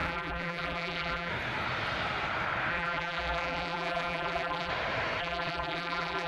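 Airbus A380 jet engines running as the airliner moves along the ground: a steady rush of jet noise with a faint high whine on top.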